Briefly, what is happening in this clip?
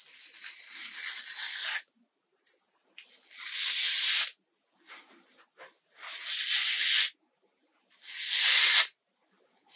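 Multi-blade cartridge razor scraping through shaving foam over a lathered scalp, in five strokes with short pauses between them.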